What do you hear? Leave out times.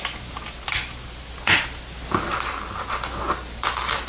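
Plastic Lego bricks being handled and pressed together: irregular sharp clicks and snaps, a few loud and most soft.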